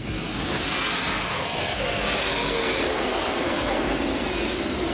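Large jet tanker aircraft's turbofan engines at takeoff power as it rolls down the runway and lifts off: a steady jet roar with a faint high whine, and a lower tone that falls in pitch about two seconds in.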